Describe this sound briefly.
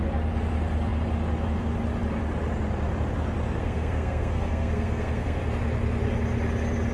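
Diesel passenger train idling at the platform.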